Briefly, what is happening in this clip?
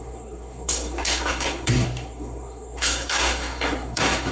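Steel cookware clattering on a gas stove: a lid and a spatula knocking against pans, a run of sharp clanks at irregular intervals.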